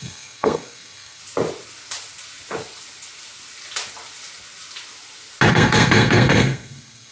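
A few soft, scattered knocks, then a quick loud run of about eight knocks in a second, and one more loud knock near the end.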